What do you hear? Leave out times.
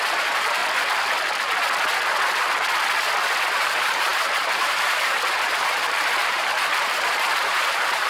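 Steady rushing of wind and engine noise from an open-cockpit, twin-propeller light aircraft in flight, with the airflow blowing over the exposed microphone. It holds an even level without change.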